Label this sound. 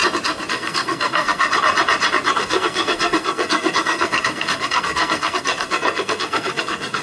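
scraper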